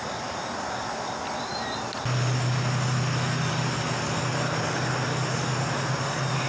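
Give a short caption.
Insects chirping steadily, high-pitched.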